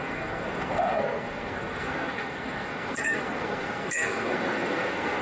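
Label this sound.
train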